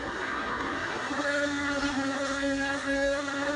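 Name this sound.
machinery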